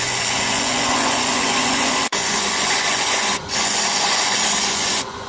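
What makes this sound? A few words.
wood lathe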